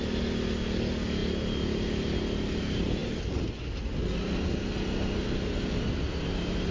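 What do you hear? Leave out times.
Off-road buggy's engine running hard while driving, heard from the driver's seat.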